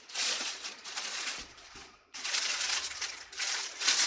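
Rustling and crinkling of packets being rummaged through, probably in search of dried kaffir lime leaves, in irregular bursts with a short pause about two seconds in and the loudest crinkle near the end.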